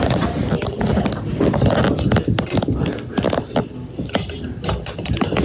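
Irregular clicks, light knocks and metallic jangling as a hand works a ceiling fan's beaded metal pull chain and fixture close to the microphone.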